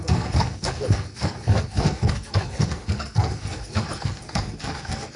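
A horse's hooves thud on packed dirt as it prances in place, in a steady rhythm of about three steps a second.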